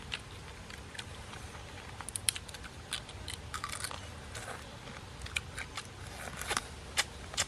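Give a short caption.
Boiled crabs being eaten: shells cracked and crunched between teeth and fingers, with chewing and sucking, in irregular sharp cracks and clicks over a low steady rumble.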